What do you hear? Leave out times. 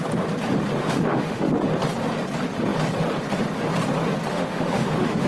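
Bamford BL30 small square baler working behind a Fordson Major tractor.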